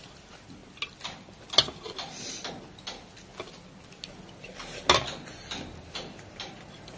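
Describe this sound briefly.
Close-up eating of pani puri.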